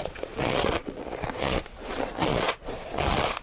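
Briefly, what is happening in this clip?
Close-miked biting and chewing of an ice cream bar with a crunchy coating of black sesame seeds.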